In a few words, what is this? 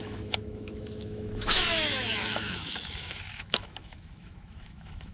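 trolling motor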